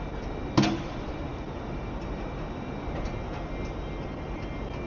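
Steady background rumble and hiss, with one sharp knock about a second in.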